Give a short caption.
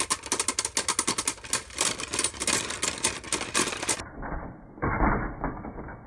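Two Beyblade Burst spinning tops clashing again and again in a plastic stadium.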